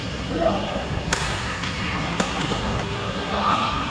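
Badminton rackets striking a shuttlecock during a rally: a few sharp cracks, the loudest a little over a second in, then two or three more about half a second apart.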